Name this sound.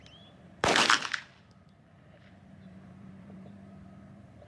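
pistol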